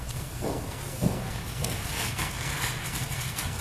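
Meeting-room background: a steady low hum with faint scattered rustling and shuffling of papers and chairs, after a low thump at the very start.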